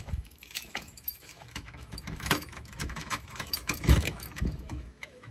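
A bunch of keys jangling and clinking while a house door is unlocked and opened, with a few dull thumps of handling. The loudest thump comes about four seconds in.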